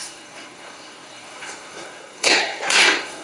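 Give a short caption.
Metal tools and parts clinking and knocking as they are handled on a steel workbench.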